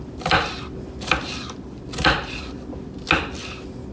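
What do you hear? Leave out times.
Kitchen knife chopping green bell pepper on a wooden cutting board: about a dozen sharp chops at an uneven pace.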